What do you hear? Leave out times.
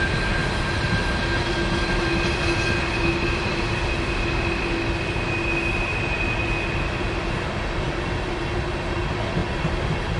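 A string of coal hopper cars rolling past with a steady rumble of wheels on rail. Over it, the wheel flanges squeal against the rail on the curve.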